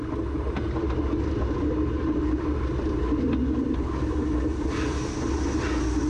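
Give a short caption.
Locomotive wheels rolling along the rail.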